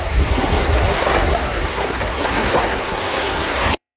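Small waves lapping and splashing on a lake, with wind rumbling on the microphone; the sound cuts off abruptly near the end.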